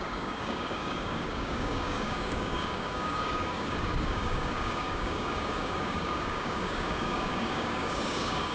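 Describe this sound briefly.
Electric train running along the tracks: a steady rolling rumble with a high whine from the traction motors that slides slowly in pitch, and a few faint clicks.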